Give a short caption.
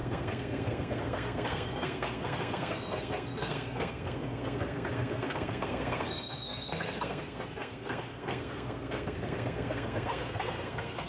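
Freight train cars rolling past on the rails, with clicking over rail joints and several brief high-pitched wheel squeals.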